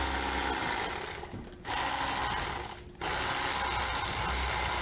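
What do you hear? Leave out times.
Electric fillet knife's motor running in three stretches as its blade cuts through a walleye along the backbone toward the tail.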